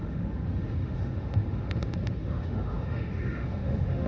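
Steady low rumble of an airliner's cabin noise while the plane stands at the gate, with a quick run of sharp clicks about two seconds in.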